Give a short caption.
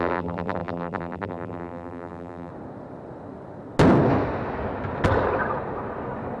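6-inch aerial firework shells: a shell bursts with a loud boom that rolls off in echo.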